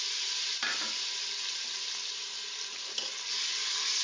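Chopped tomatoes sizzling in hot ghee with fried onion and ginger-garlic paste as they are stirred in the pan: a steady hiss, with a couple of short knocks of the spoon.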